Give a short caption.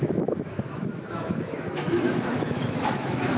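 Motor traffic passing on a city street.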